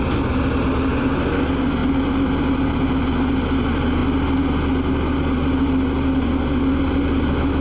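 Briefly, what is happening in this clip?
LiuGong single-drum vibratory roller's diesel engine running steadily at close range, a constant unbroken drone.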